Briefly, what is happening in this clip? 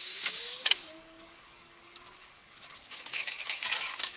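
Scattered knocks and short rattling bursts.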